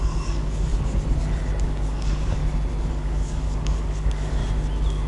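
Chalk writing on a blackboard: faint scratching strokes and small taps as letters are formed, over a steady low hum.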